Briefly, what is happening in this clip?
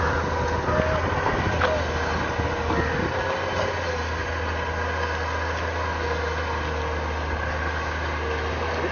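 Excavator's diesel engine running steadily in the distance, a low, even rumble with a faint steady tone over it and faint voices in the background.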